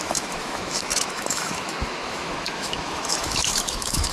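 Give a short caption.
Shallow creek water trickling and lapping close by, with scattered small splashes and drips.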